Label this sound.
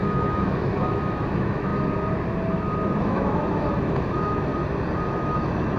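excavator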